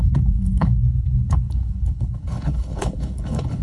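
Hands tearing cooked chicken and dropping the pieces into a dog bowl: scattered light clicks and taps over a steady low hum.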